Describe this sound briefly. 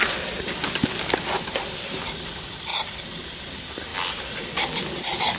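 Water poured from a stainless steel billy can into a stainless steel cup in a run of uneven splashes.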